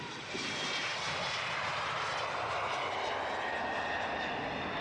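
Twin turbofan engines of an Embraer E-Jet at takeoff thrust as it rotates and lifts off: a loud, steady jet roar with a faint whine riding on it.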